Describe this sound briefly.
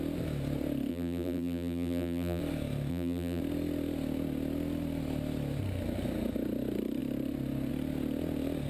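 Yamaha Warrior 350 quad's single-cylinder four-stroke engine being ridden hard, its pitch rising and falling continuously with the throttle.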